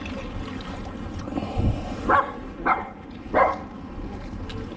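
A dog barking three times, short sharp barks a little over half a second apart in the second half.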